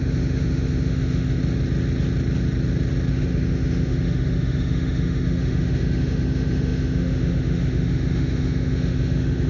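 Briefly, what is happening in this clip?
Steady drone of an engine-driven irrigation pump running without a break, under the even hiss of water spraying from a Nelson P150 big-gun sprinkler.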